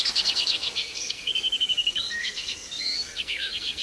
Early in the morning with lots of mosquitos around.